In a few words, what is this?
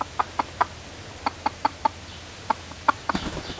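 chicken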